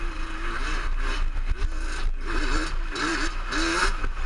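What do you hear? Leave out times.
Off-road vehicle engine running hard along a rough trail.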